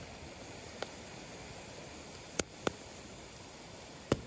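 Wood campfire burning, with four sharp crackling pops over a steady low hiss.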